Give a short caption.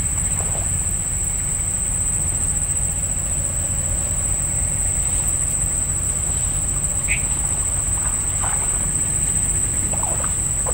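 Outdoor field ambience: a steady high-pitched drone like insects and a low steady rumble, with a few short faint chirps or peeps scattered through.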